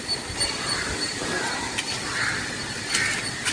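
A bird calling repeatedly, short harsh calls about once a second, over a steady low rumble, with a few sharp clicks near the end.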